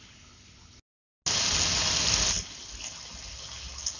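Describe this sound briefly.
Porterhouse steaks frying in a skillet in melted garlic-ginger butter, sizzling.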